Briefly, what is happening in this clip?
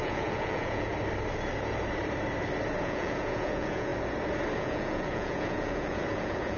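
MTR M-Train electric multiple unit heard from inside the carriage while running at a steady speed: a loud, even rumble of wheels on rail and running gear, with a faint steady high tone.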